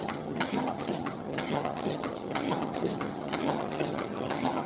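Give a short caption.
Deutz MKH 260 stationary diesel engine running steadily, an even, rhythmic clatter of firing and valve gear with the heavy flywheel turning.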